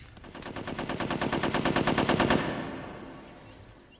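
A rapid, evenly spaced rattle of sharp beats, about ten a second, that swells up over two seconds and then fades away.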